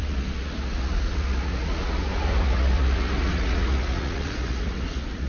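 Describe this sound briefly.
A motor vehicle passing close on a city street.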